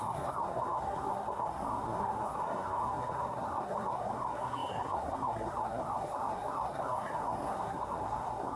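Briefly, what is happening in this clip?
A distant emergency-vehicle siren on a fast yelp.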